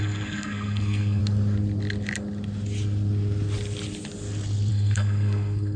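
A spinning reel being wound and cast, with two sharp clicks about two and four and a half seconds in. Under it a low engine-like hum swells and fades throughout.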